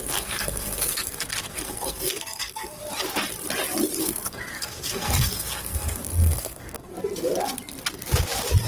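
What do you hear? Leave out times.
Dry, gritty sand-and-cement mix with small stones being scooped by hand and poured and crumbled through the fingers onto a dusty floor: an irregular crunching patter of falling grains and grit.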